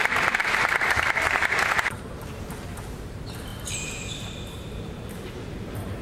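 Spectators clapping and applauding in a large hall, stopping abruptly about one and a half seconds in. The room then goes quieter, with a few short high-pitched squeaks.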